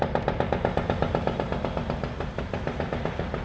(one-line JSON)
{"title": "Cnr Lorne St & Wellesley St", "date": "2010-09-28 14:00:00", "description": "Atmospheric sounds emitted during construction of Auckland Art Gallery", "latitude": "-36.85", "longitude": "174.77", "altitude": "1", "timezone": "Pacific/Auckland"}